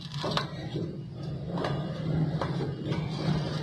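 Strips of tape being peeled off a painted canvas by hand, giving a few faint, scattered crackles and ticks over a steady low hum.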